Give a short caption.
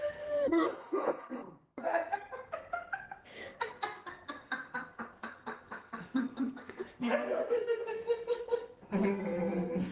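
A woman laughing hard and long in fast repeated bursts.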